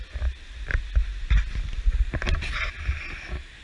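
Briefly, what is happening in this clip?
Waterfall and fast stream water rushing over rocks, a steady hiss.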